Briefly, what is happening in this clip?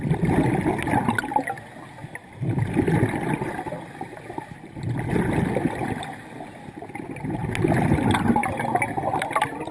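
A scuba diver breathing through a regulator underwater.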